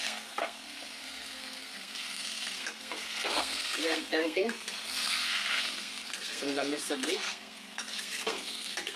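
Spatula stirring and scraping through potato and capsicum sabzi in an aluminium kadai, with the food sizzling in the pan; a few scrapes squeak against the metal.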